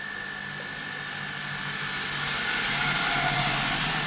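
A small motor runs with a steady high whine over a hiss of air, and the hiss and a low hum grow louder toward the middle.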